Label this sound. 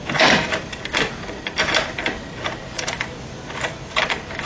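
ratchet wrench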